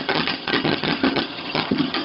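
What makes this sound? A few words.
toy drum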